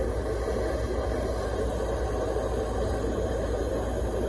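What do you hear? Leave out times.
Jeweler's gas torch flame hissing steadily, heating a sterling silver piece to flow the solder under a bezel.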